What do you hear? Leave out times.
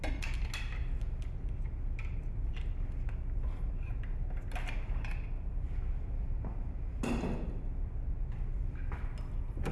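Hands working at an engine-bay wiring connector and hose under the car: scattered plastic and metal clicks and light knocks.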